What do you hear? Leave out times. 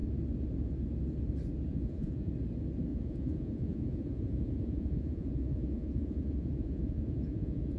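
Steady low rumble of jet engines and airflow heard inside the cabin of an Airbus A319-115 climbing out after takeoff, its CFM56 engines at climb power.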